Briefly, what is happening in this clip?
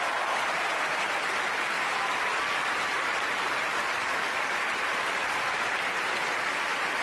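Theatre audience applauding in a dense, steady ovation.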